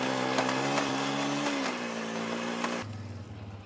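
Four-wheeler ATV engine running as the quad drives in, its pitch easing down a little midway, with a few sharp ticks. About three seconds in the sound cuts to the same ATV idling quieter and lower with an even throb.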